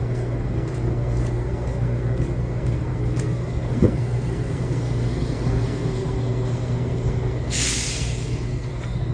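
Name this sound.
soda bottle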